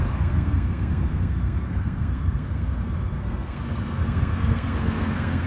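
Road traffic on a wide city road: a steady low rumble of passing vehicles. About two-thirds of the way in, a two-wheeler's engine hum comes in as it draws nearer.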